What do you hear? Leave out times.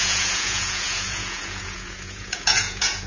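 Freshly spread rice-and-coconut dosa batter sizzling on a hot oiled pan.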